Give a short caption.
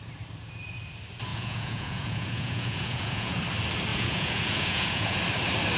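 Express passenger train at full speed, its coaches running past close by.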